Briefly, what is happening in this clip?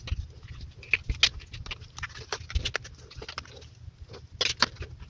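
Silicone mold being peeled and flexed off cured resin letters: faint, irregular crackling and soft clicks as the resin pops free.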